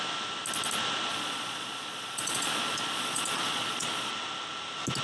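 Computer keyboard keystrokes and mouse clicks in small scattered clusters, the loudest with a duller thump about four and a half seconds in. Under them is a steady hiss with a faint constant high tone.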